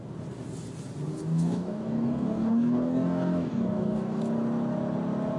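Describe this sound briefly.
2012 Honda Ridgeline's 3.5-litre V6 under hard acceleration, heard from inside the cab.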